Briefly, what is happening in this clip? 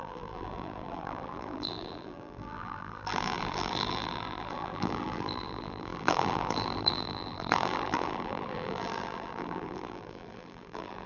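Badminton doubles rally: repeated sharp racket strikes on a shuttlecock and short squeaks of court shoes on a wooden sports-hall floor, echoing in a large hall.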